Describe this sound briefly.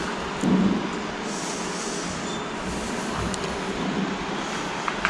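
Footsteps and scuffs on rock and rubble along a stone tunnel floor, heard as scattered irregular clicks and knocks over a steady hiss.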